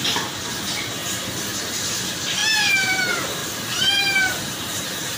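A kitten meowing faintly twice, each meow sliding down in pitch. The first, about two and a half seconds in, is the longer one; the second follows about a second later.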